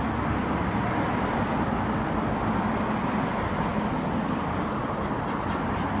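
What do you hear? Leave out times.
Road traffic: cars passing on the street, a rushing noise that swells and fades.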